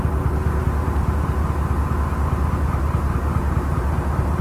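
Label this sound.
engine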